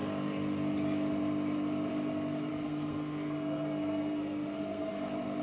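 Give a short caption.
Steady electric hum of a Juki industrial sewing machine's motor left running while the machine is not stitching, a constant low tone with no change in speed.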